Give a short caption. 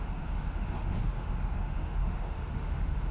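Steady low rumble of a passenger train running at speed, heard from inside the carriage: wheels on the rails and the car's running noise.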